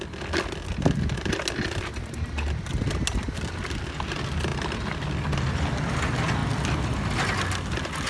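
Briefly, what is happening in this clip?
Toddler's plastic tricycle rolling over a concrete sidewalk, its wheels and frame rattling with many irregular clicks and knocks.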